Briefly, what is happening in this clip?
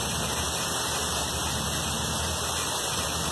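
Passenger boat underway: a steady low engine rumble under a constant rush of water and wind.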